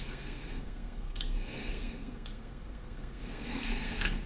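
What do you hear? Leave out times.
A handful of faint, sharp computer mouse clicks, irregularly spaced, with soft breathing between them.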